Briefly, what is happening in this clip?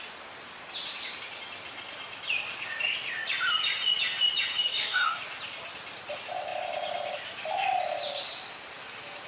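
Birds calling outdoors.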